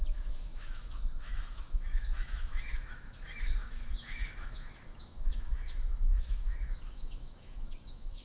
Praia do João Paulo
Birds of Florianópolis at 6am. One can hear the backgroud sound of the highway.
Florianopolis, Brazil, Birds